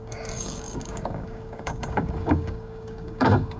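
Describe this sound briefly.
Spinning reel being cranked in several short bursts, a whirring rattle of its gears.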